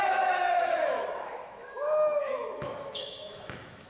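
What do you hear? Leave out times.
Players shouting loudly in an echoing gym right after a basket.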